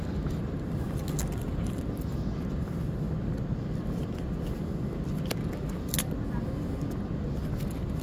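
Steady low rumble and hiss of ambient noise in a large, empty airport concourse, with a few short sharp clicks, one about a second in and two more around five and a half seconds in.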